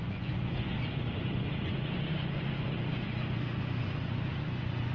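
Steady road-traffic noise from trucks driving along a highway: a continuous low engine hum under a hiss of tyres and wind.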